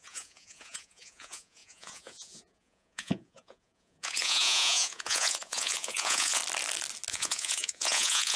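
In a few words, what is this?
card pack wrapper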